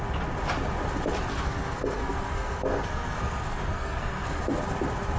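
Pen knocking and scraping on an interactive whiteboard while writing: about half a dozen short, sharp knocks spread over a few seconds, over a steady low room hum.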